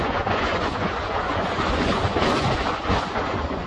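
Strong wind blowing over the microphone: a steady, gusting rush of noise with a low rumble.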